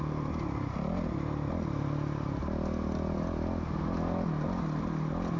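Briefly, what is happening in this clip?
Suzuki RM-Z450's single-cylinder four-stroke engine through a Yoshimura RS-12 full exhaust, ridden on a dirt trail. It revs up and falls back over and over as the throttle is worked.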